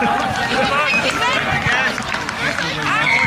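Many overlapping voices calling out and chattering on a sports field, with a steady high whistle blast lasting under a second near the end, typical of a referee's whistle stopping play after a tackle.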